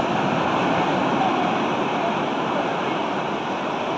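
Ocean surf breaking and washing through shallow water, a steady rushing hiss.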